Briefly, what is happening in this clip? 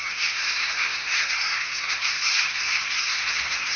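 A flock of crows and jackdaws calling overhead as they fly to roost, many short caws and chacks overlapping.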